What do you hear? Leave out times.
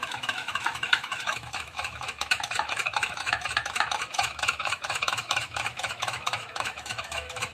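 Metal spoon beating instant coffee, sugar and water against the inside of a stainless steel mug: a fast, continuous clinking and scraping as the mixture is whipped toward a thick froth.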